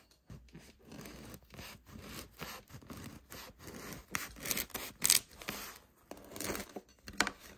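A wide cleaver-style knife sawing through the crust of a ciabatta loaf on a wooden board: short scraping, crackling strokes, with a few louder crunches in the second half.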